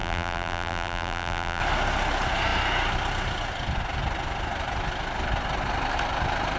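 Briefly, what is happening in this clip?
Tractor diesel engines running steadily while a front loader works.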